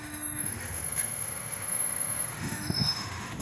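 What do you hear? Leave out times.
Solaris Urbino 12 III city bus standing at a stop with its engine running while a passenger boards.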